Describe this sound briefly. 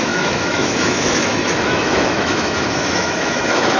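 Union Pacific manifest freight train's boxcars and autorack cars rolling steadily past on steel rails, with a thin, steady squeal from the wheels over the rolling noise.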